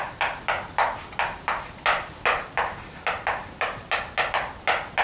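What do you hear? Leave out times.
Chalk writing on a blackboard.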